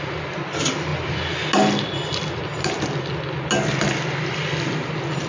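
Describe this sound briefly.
A metal spoon stirring thick curry in a stainless-steel pan.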